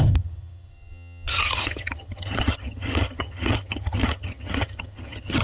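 A whoosh with a deep low thud, then a crisp bite into an apple about a second and a half later, followed by steady crunchy chewing at about two chews a second.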